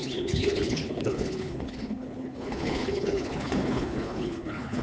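Domestic pigeons cooing: low, overlapping, murmuring coos.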